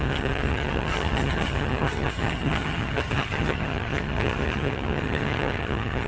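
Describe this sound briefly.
Pakistan Railways Green Line passenger coaches running at speed, heard close from an open door: a steady rumble and rattle of steel wheels on the rails with frequent clicks over the rail joints.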